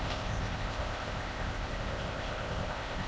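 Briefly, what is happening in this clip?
Volvo FH 460 articulated lorry's diesel engine running at low speed as the truck creeps forward with a heavy load on its low-loader trailer.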